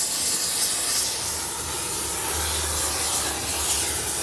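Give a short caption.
Gas welding torch flame hissing steadily as it heats a cast iron casting, the heating stage of a flame-spray weld repair.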